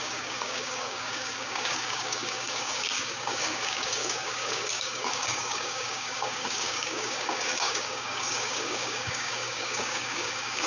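A hand squelching raw chicken pieces through a thick, wet egg marinade in a steel bowl: soft wet squishes and small clicks over a steady background hiss.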